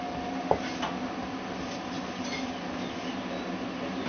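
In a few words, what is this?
cleaver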